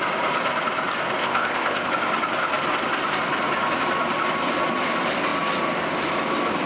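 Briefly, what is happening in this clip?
BB304 diesel locomotive running alone at shunting speed close by: steady engine and rail noise with the wheels on the track, and a faint high whine that drifts in pitch.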